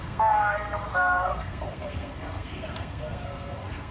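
Street ambience: a person's voice speaking loudly in two short phrases near the start, then fainter voices, over a steady low rumble of traffic.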